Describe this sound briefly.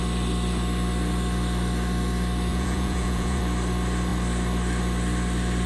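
Handheld heat gun running steadily, its fan blowing hot air to shrink heat-shrink tubing: an even rush of air over a steady low hum.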